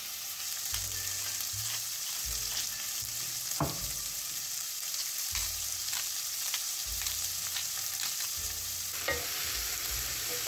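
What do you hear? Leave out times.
Cooking in a frying pan.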